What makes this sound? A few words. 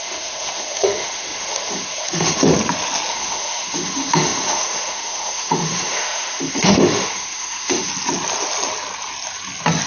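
stirring pot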